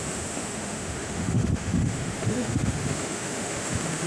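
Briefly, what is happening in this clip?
Muddy floodwater rushing down a ravine in a flash flood, a steady river-like rush.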